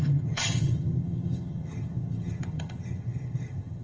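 A sharp plastic click about half a second in as the battery is pushed into a DJI Mavic Air drone and latches, then a few faint clicks from the plastic body being handled, over a low steady hum.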